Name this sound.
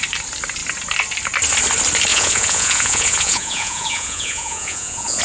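deep frying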